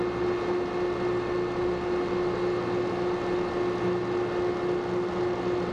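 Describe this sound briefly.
1981 Landis 1R universal cylindrical grinder running, its motors and hydraulic drive giving a steady hum with one constant whining tone while the pick feed works.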